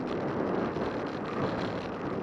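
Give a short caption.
Wind rushing over the microphone, mixed with road noise, while riding an e-bike along a street.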